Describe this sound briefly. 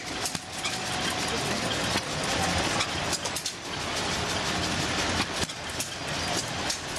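Early Aermotor eight-cycle hit-and-miss pumping engine running, working a walking beam and a cast-iron pitcher pump, under a steady broad hiss.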